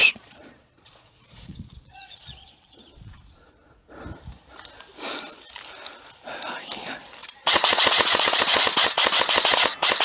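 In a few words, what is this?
airsoft gun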